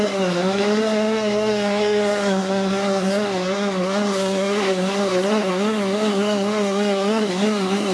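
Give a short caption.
Diesel four-wheel-drive pickup's engine at full throttle under load, pulling a weight-transfer sled.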